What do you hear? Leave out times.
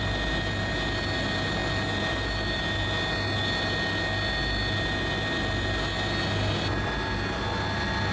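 Steady helicopter noise heard from on board the aircraft: a low, pulsing rotor beat under a constant turbine whine.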